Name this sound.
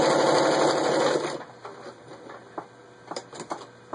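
sewing machine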